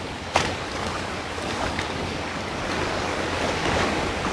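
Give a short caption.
Sea waves washing and breaking around a rock, swelling and falling.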